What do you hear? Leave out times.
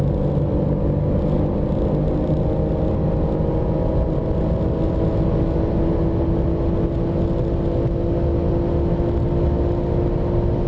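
Engines of BMW M cars (M3, M4, M5, M8) under full-throttle acceleration at high speed, several engine notes layered together.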